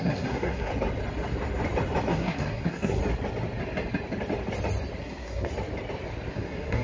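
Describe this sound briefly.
A container freight train's wagons rolling past at speed: a steady rumble of wheels on rail, with a rhythmic clickety-clack over the rail joints.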